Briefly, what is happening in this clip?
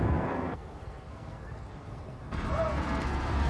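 Outdoor ambience: a steady low rumble of wind on the microphone and distant traffic, with faint background voices.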